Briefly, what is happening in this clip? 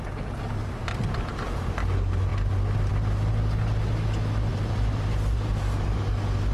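Steyr-Daimler-Puch G (Mercedes G-Class) off-roader's engine running steadily as it drives through water.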